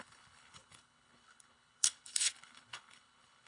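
A sheet of thin printed card stock being handled, rustling quietly, with two sharp crisp crackles a little past halfway.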